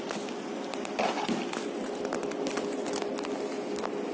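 Handling noises on a desk: a scatter of short clicks and light knocks as a cable, pouch and papers are picked up and moved. A steady low hum runs underneath.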